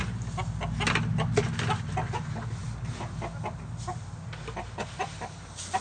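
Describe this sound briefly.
Chickens clucking, with a low steady hum underneath and scattered clicks and knocks.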